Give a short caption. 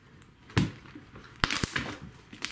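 Slime pressed and squeezed by hand, giving off sharp clicks and crunches: a few single pops.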